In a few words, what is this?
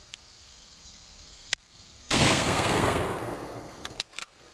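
rifle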